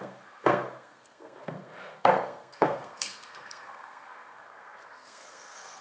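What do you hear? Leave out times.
A cardboard product box and its packaging being handled on a tabletop cutting mat: the box slid and set down, the lid pulled off, and the contents lifted out. Short rubbing and rustling with about eight sharp knocks spread through, as pieces are put down on the mat.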